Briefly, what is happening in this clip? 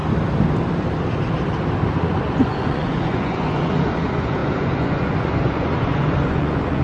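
Steady rumble of road traffic with a faint low hum running through it.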